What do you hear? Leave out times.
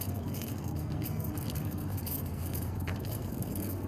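Keys jingling irregularly in step with someone walking, over a steady low mechanical hum.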